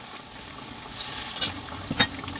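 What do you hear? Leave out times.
Battered sweet potato slices deep-frying in oil: a steady sizzle with scattered crackling pops.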